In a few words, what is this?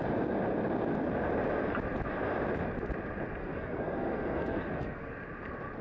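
wind noise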